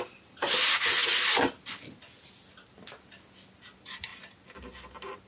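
Hand sanding of a wooden cabinet frame with a sanding block: a short scrape at the start and one longer stroke about a second in, followed by only faint light knocks.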